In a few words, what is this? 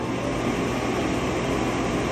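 inducer motor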